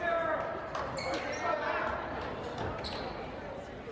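Indistinct voices from players and spectators in a gymnasium, with a basketball bouncing on the hardwood court and short sharp knocks among them.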